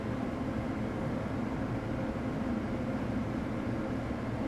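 Steady drone of a commercial kitchen's exhaust hood fan running over the griddle, with a faint steady hum in it.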